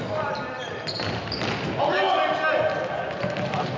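Futsal ball being kicked and bouncing on a wooden sports-hall floor, with short thuds throughout, under players' voices calling out that are loudest about halfway through, all echoing in the hall.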